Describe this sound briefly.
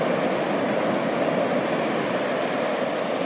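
Ocean surf breaking and washing up the shore: a steady, even rush of noise in which no single wave stands out.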